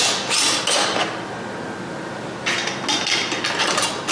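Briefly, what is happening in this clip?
Metal lids set on glass Ball mason jars and their screw bands twisted down, clinking and scraping in two bursts, one jar after the other.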